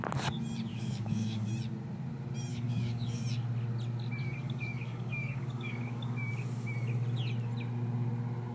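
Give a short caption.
Purple martins calling overhead: many short chirps and croaky chattering notes, overlapping throughout.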